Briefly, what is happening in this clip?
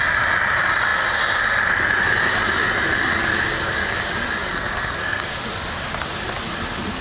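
HO scale model trains running on the layout track: a steady rush and clatter of wheels on rail.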